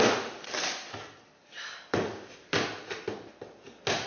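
Long-handled gardening shears cutting and scraping into a cardboard shipping box: several short, crunchy strokes with gaps between them.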